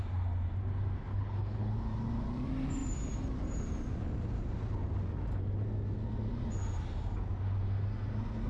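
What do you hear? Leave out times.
Subaru WRX rally car's turbocharged flat-four engine being driven hard.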